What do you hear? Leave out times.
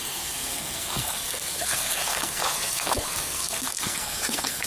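Steady rush of a flowing stream.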